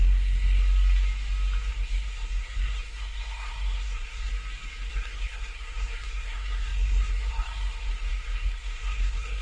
항아리들 속에 within clay urns
among a collection of clay urns beside a hanok in the Damyang bamboo forest area...2 narrow mouth-piece water jugs...